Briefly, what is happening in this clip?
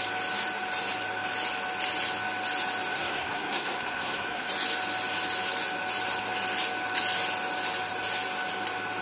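Cormorant CR600 Electric roaster's cooling fan running steadily at full speed with a whine, during the post-roast cooling stage. Over it, freshly roasted coffee beans rustle as they are stirred round the cooling tray.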